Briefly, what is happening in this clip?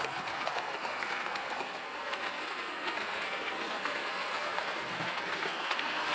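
OO gauge model train running on layout track: a steady rolling rush of wheels on rail and the running gear.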